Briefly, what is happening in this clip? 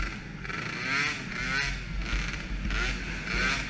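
Small youth quad engines revving up and down over and over.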